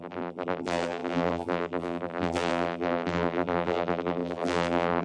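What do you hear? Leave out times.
New Year's fireworks going off all around: a continuous dense barrage of bangs and crackling.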